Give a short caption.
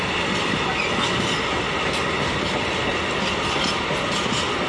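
Freight train of container flat wagons rolling past close by.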